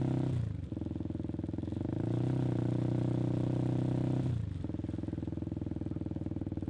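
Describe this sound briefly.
Sport motorcycle engine revving hard while ridden.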